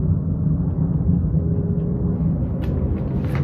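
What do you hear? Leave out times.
Steady low room hum.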